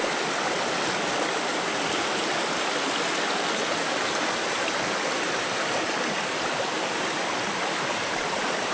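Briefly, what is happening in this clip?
Shallow mountain stream running over rocks and small riffles: a steady rush of water.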